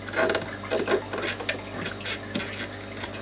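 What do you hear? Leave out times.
Small plastic clicks and knocks as the hinged cover of a pond equipment switch box is opened and a data logger's leads are worked loose from its terminals, over a steady low hum.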